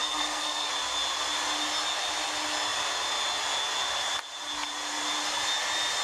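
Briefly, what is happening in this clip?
Belt sander running steadily under load, stripping many old coats of finish off timber deck boards: a steady high whine over a hiss.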